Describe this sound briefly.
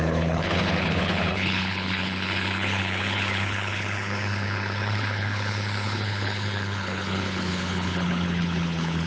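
Farm tractor's diesel engine working under load pulling a loaded trailer.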